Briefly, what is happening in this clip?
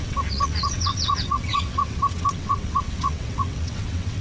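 Birds calling.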